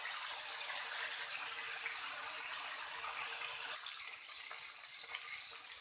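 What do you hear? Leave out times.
Pork steaks sizzling in hot oil in a wok, a steady hiss.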